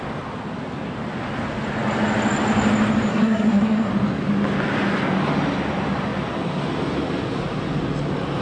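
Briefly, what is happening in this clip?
Road traffic on a street: vehicles passing.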